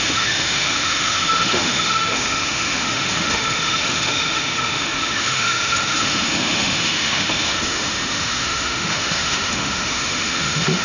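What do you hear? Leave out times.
Automatic paint-pail filling and palletizing line running: steady machine and conveyor noise with a faint hiss.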